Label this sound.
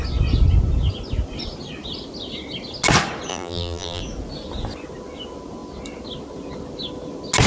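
crossbow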